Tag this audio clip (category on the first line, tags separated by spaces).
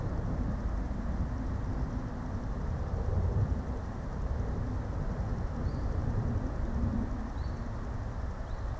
Soundscapes > Nature
phenological-recording field-recording natural-soundscape soundscape meadow alice-holt-forest nature raspberry-pi